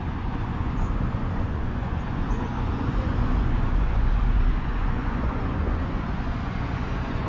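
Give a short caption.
City street traffic: cars passing close by, the sound of engines and tyres swelling and fading over a steady low rumble.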